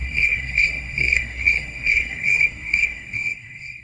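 A cricket chirping steadily, about two and a half short high chirps a second, fading away at the very end.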